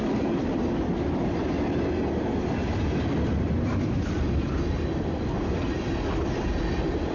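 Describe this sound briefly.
Mixed freight cars of a Union Pacific train (flatcar, covered hoppers, refrigerator car, gondolas) rolling past close by: a steady loud rumble and clickety-clack of steel wheels over the rail joints, with faint wheel squeal at times.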